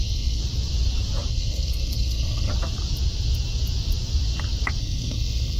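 Steady chorus of insects, a continuous high-pitched drone, with one sharp click about five seconds in.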